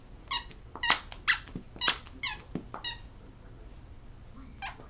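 A stuffing-free plush dog toy squeaking as the dog bites down on it. There are about six quick, high squeaks in the first three seconds, each dropping in pitch, then a pause and a few more near the end.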